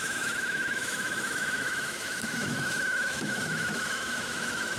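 Axial SCX6 1/6-scale electric RC crawler driving, its motor and drivetrain giving a steady high whine that wavers slightly in pitch. Two short clicks come about a second apart midway through.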